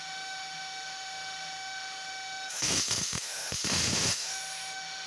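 MIG/MAG welding arc on steel plate, 0.9 mm wire at about 130 A and 18.3 V, struck for tack welds: a loud hissing crackle that starts about three seconds in and comes as three short bursts with brief gaps, lasting about a second and a half in all. Under it a steady background hum with faint steady tones.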